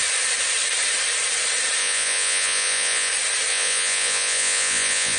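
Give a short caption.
Cubes of beef sizzling as they brown in an Instant Pot's stainless steel inner pot on the sauté setting, with a spoon stirring and scraping through them.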